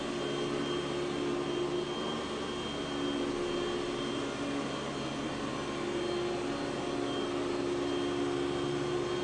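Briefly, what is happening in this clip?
Panasonic Jet-Flo MC-6220 upright vacuum cleaner running steadily while pushed back and forth over carpet, a continuous motor rush with a steady high whine on top.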